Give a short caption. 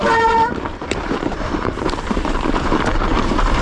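Mountain bike being ridden down a snowy trail, with crunching and crackling from the tyres in snow and many small rattles and knocks.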